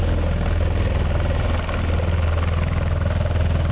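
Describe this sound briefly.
Large military rotorcraft running close by, loud and steady, with a deep, even low rotor hum that does not change over the whole stretch.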